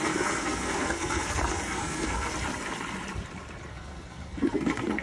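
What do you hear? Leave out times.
Kohler Kingston flushometer-valve toilet flushing.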